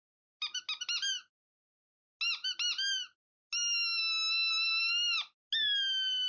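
Ball-shaped squeaky dog toy squeezed by hand. Two quick flurries of short squeaks come first, then two long drawn-out squeaks, the last one falling slightly in pitch as it ends.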